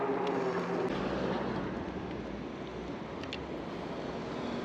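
Road traffic and the rush of wind and tyre noise heard from a moving e-bike. A steady hum fades out about a second in, and there is a single sharp click about three and a half seconds in.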